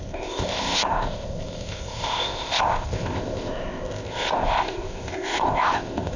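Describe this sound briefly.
Kitchen knife cutting a peeled apple on a bamboo cutting board: about ten crisp knocks of the blade going through the apple onto the board.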